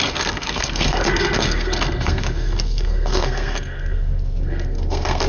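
Thin clear plastic bag crinkling as it is handled and shaken open to tip out a small bunch of earrings. This is followed by a quieter stretch with a few light clicks as the earrings are tipped onto the board and handled.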